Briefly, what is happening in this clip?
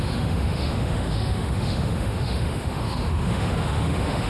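Outdoor ambience with a steady low wind rumble on the microphone.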